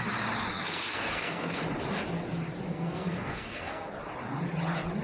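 Tomahawk Integral model jet's small gas turbine passing low and fast. Its high turbine whistle falls in pitch as it goes by, the rush is loudest about a second in, and then it eases off as the jet climbs away.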